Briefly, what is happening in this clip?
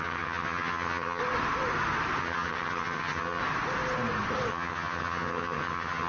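Evening outdoor ambience: a steady high insect chorus, typical of crickets.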